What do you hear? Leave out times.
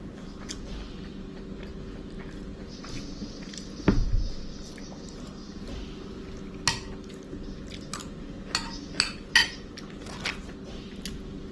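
Tableware sounds of someone eating at a table.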